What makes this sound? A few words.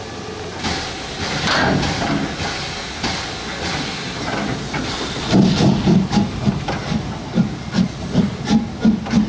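steam locomotive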